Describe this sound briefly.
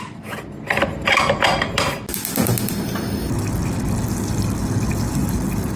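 A quick run of sharp metallic clicks and taps on an aluminium moka pot as coffee is spooned into its basket.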